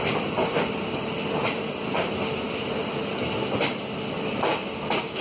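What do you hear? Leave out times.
Passenger train rolling slowly over the track, its wheels clanking irregularly over rail joints.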